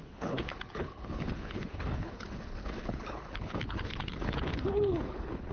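Wind rushing over the camera microphone as a 2021 Giant Trance X 29 full-suspension mountain bike rolls fast down a dirt singletrack, its tyres running over dirt and roots with frequent clicks and rattles from the bike. A short tone that rises and falls comes through about four and a half seconds in.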